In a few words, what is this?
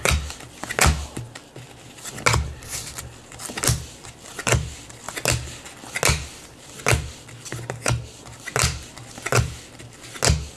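trading cards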